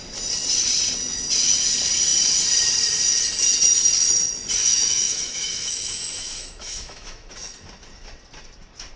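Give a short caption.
Wheels of Amtrak passenger cars squealing as the train rolls around a curve.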